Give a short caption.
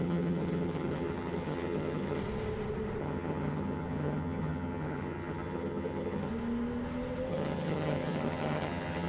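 Straight-piped V12 of a BMW 7 Series (E66), heard from inside the cabin as the car drives. The engine note climbs steadily and drops suddenly at each upshift, several times over.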